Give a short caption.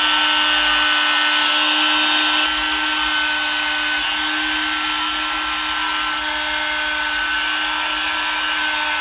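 Proxxon rotary tool serving as the spindle of a small 3D-printed CNC mill, running at high speed with a steady whine while its bit engraves plywood.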